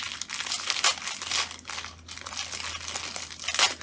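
Packaging crinkling and rustling in the hands in irregular crackles as a paper blending stump is taken out of its pack.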